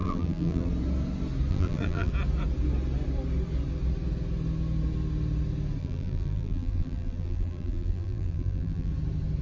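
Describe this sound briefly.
The 1968 Camaro's 700-plus-horsepower carbureted V8 runs at low speed, heard from inside the cabin.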